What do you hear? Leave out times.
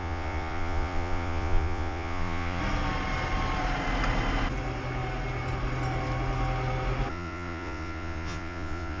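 A Deutz-Fahr Agroplus 85 tractor's diesel engine runs steadily. Its pitch and loudness jump abruptly several times. Between these jumps there is a noisier stretch with a couple of sharp clicks.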